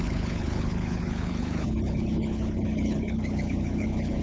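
Quad bike (ATV) engine running steadily as it is ridden over a rough, rocky track. A rushing hiss over the engine drops away about two seconds in, leaving the engine note plainer.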